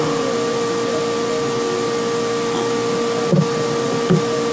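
Steady faint electrical hum, a high tone under a computer microphone's room tone. Two short clicks from a computer keyboard come a little past the middle, about a second apart.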